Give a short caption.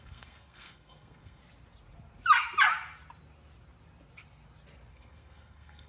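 XL American Bully puppies barking with short, high yips in bursts.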